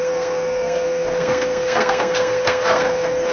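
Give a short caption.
A steady hum with hiss, broken by scattered clicks and knocks as flat corrugated cardboard box blanks are handled and dropped.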